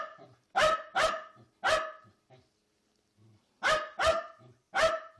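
Small dog barking sharply and repeatedly in a tantrum: three or four barks, a pause of about two seconds, then three more.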